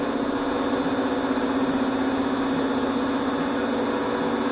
Gießen, Deutschland - Suberran Landesgartenschau
A little terrace at the lake side, people sitting there under the trees and a penetrating subterran buzz filled the air. Two of them sat in wheelchairs and I wondered whether is is a good place at the moment to "park". The sound came from under a metal plate (?) in the ground and I thought it might have something to do with canalisation/water filters/pumps connected to the lake. Recorded with a ZoomH4n.